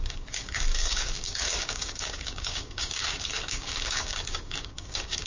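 The plastic wrapper of a 2019-20 NBA Hoops Premium Stock trading-card pack crinkling in irregular crackles as it is handled and torn open.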